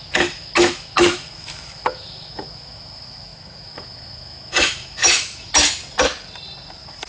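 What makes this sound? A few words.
hand tool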